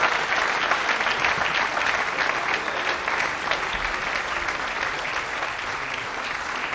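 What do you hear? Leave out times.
Theatre audience applauding at a curtain call.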